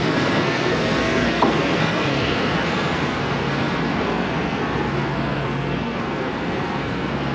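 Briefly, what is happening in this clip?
Steady road traffic noise.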